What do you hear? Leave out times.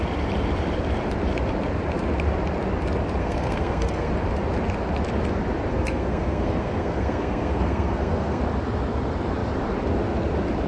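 Steady noise of flowing river water and wind on the microphone, with a low rumble, and a few faint ticks scattered through it.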